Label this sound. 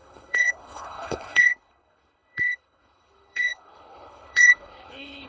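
timer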